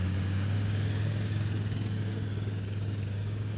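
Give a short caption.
Four-wheel-drive off-road vehicle engines running and revving.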